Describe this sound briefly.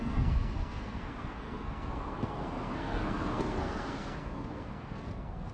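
A car passing along the road.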